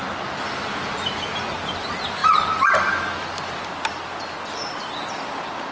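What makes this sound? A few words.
dog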